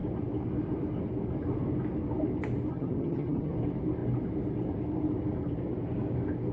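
Steady low hum of background room noise, with one faint click about two and a half seconds in.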